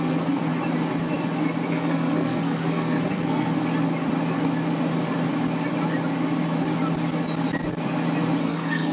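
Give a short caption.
Fire truck's diesel engine running steadily, a constant low drone.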